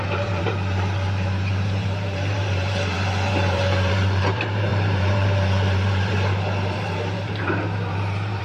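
Diesel engine of a tracked excavator running steadily under load while it digs and dumps dry dirt into a dump truck, with a few short knocks and clanks from the bucket and falling dirt.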